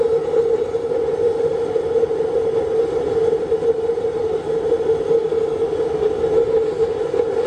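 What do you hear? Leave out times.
Homemade siphon-nozzle waste-oil spray burner firing on compressed air: a steady rush of flame and air with a strong humming tone. Its output is being varied on the air valve alone, with the fuel left untouched.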